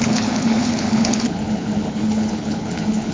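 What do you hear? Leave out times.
Tuna nuggets shallow-frying in hot oil in a nonstick pan: a steady sizzle full of fine crackling pops.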